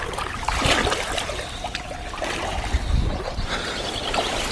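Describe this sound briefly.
Shallow lake water sloshing and splashing, with a wet plastic unhooking mat rustling, as a wels catfish is slid off the mat into the water.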